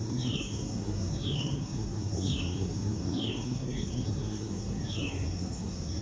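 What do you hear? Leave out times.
A steady high-pitched insect chorus.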